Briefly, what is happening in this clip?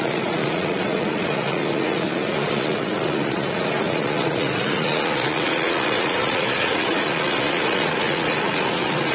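Double-shaft shredder running steadily with a constant motor hum, its toothed blade shafts tearing through waste clothing and textiles.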